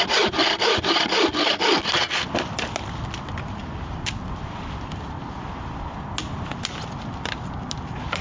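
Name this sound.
bucksaw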